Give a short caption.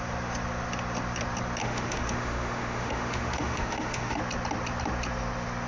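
Scattered metallic clicks and knocks from tools and parts being handled on a manual transmission casing, over a steady low hum.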